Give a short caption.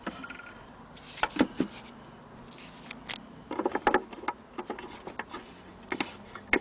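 Irregular clicks, taps and knocks of metal and wood as an antique Bradbury hand-crank sewing machine and its wooden case are handled, with no steady cranking rhythm.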